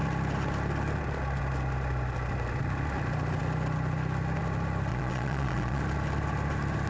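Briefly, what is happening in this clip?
Classic British motorcycle engine heard from the saddle, pulling away and running through the gears, its pitch shifting at each gear change.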